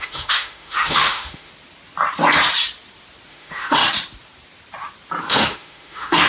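French Bulldog puppy barking: a string of short, sharp barks, roughly one a second.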